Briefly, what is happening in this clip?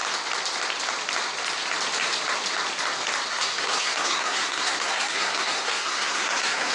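Audience applauding: dense, steady clapping that holds at much the same level throughout.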